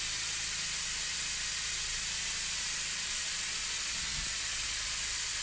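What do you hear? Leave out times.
Pressure-washer lance spraying a wide fan of liquid onto block paving: a steady hiss of spray over a low, even hum.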